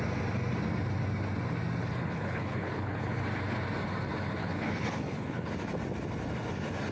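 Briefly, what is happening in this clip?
Pakistan Railways diesel locomotive and its passenger coaches passing close by, a loud, steady low rumble of engine and wheels on the rails.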